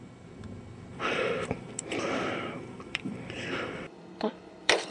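A person asleep face-down breathing heavily: three long, noisy breaths. Near the end a sudden, loud, hard clatter with a ringing rattle cuts in.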